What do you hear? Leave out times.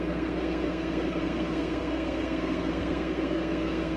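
Backhoe's diesel engine running steadily at a constant speed, with no knocks or clanks.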